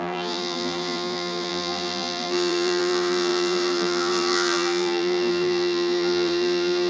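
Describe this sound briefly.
Sliding table saw running steadily with a constant hum while small blocks of wood are pushed through the blade.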